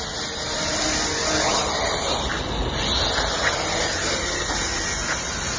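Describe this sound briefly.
Small toy quadcopter's motors and propellers whirring steadily.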